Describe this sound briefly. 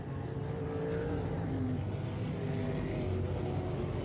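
Several open-wheel dirt-track race cars racing around the oval, their engines at high revs, the pitch rising and falling as they pass and go through the turns.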